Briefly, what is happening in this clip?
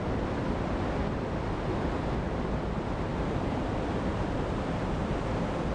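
Steady, loud rush of a rocky mountain stream in white-water flow.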